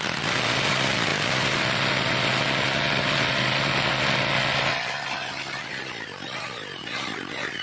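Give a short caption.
RYU RRH26 rotary hammer drill hammer-drilling a large masonry bit into a lump of concrete.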